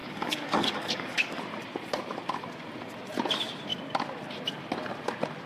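Tennis practice rally on a hard court: a series of sharp pops from racket strikes and ball bounces, several per second at times, with the loudest hit about two seconds in.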